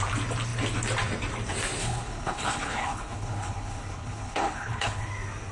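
Long metal ladle stirring a cream sauce in a steel wok: faint scraping and a few light ticks, the sharpest about four and a half seconds in, over a low steady hum.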